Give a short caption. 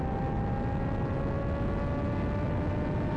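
Kawasaki Ninja H2 supercharged inline-four running at freeway speed under a heavy rush of wind.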